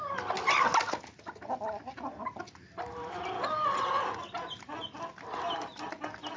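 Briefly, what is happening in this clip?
Aseel-type game-fowl chickens clucking as they peck grain, over a steady run of short, high chirps.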